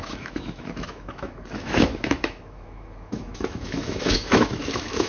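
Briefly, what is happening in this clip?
Hands handling Apple AirPort Extreme base stations and their cables in a cardboard shipping box: irregular rustling and crinkling with light knocks of hard plastic.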